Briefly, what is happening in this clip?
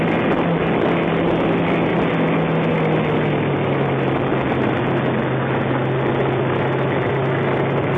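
Engine of a tracked snow vehicle running steadily under load as it drives through deep snow.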